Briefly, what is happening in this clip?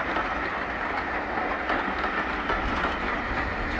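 Steam-hauled passenger train passing close by, with LMS Stanier Mogul 42968 and GWR Manor class 7812 Erlestoke Manor as banking engine: locomotive exhaust beats and wheels clattering over rail joints.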